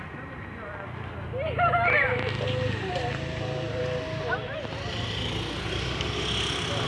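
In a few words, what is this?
voices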